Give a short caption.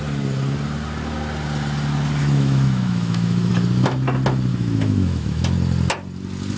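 Nissan Grand Livina's 1.5-litre four-cylinder engine running, its speed rising and falling several times as it is revved.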